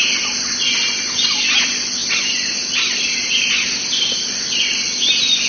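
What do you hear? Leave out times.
A dense chorus of many songbirds chirping and singing without pause, over a steady high-pitched drone.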